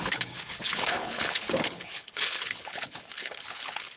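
Black plastic bin bags crackling and rustling as they are pulled about and rummaged through by hand, a dense run of crinkles with no pause.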